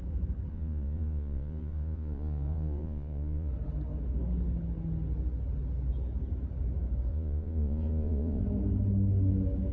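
Low, steady engine rumble with a pitched drone that shifts slightly in pitch and grows louder near the end.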